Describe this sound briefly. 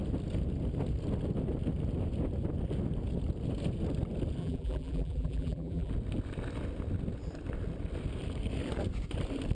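Wind buffeting the action-camera microphone over the rolling noise of mountain bike tyres on a loose gravel trail at speed, with scattered rattles from the bike.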